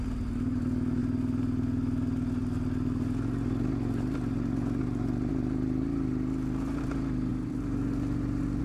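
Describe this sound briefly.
Big twin-cylinder adventure motorcycle engine running under way, heard from on the bike.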